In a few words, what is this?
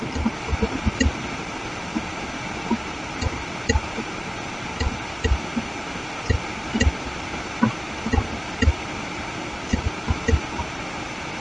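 mouse click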